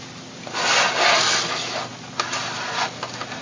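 Hands handling the plastic body and flash unit of a Polaroid Supercolor 635CL instant camera: faint rubbing and scraping with a few small clicks.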